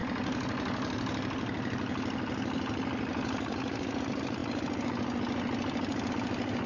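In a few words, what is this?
boat engine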